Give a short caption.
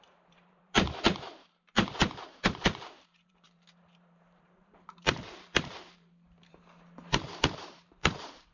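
Pistol fire on a practical-shooting (IPSC) stage: quick pairs and strings of shots, broken by short pauses.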